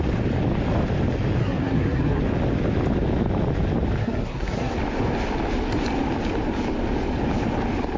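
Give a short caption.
Wind rushing over the microphone of a mountain bike moving at speed, with the tyres crunching and crackling over a gravel track.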